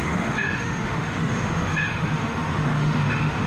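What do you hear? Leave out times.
East Broad Top #16, a narrow-gauge 2-8-2 steam locomotive, working through a rail yard: a steady rush of steam and running noise.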